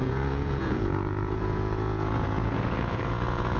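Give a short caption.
Yamaha motorcycle engine under way, its pitch falling and rising with the throttle and gear changes.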